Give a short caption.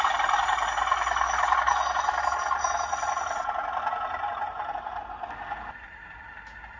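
Sound-fitted OO gauge model diesel locomotives running on the layout, their engine sound played through small onboard speakers.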